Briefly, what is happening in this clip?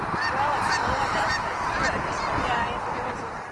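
A flock of geese honking, many short calls overlapping.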